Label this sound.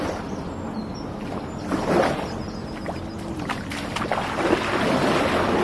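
sea waves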